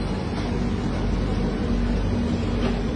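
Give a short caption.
Metro train running, heard from inside the carriage.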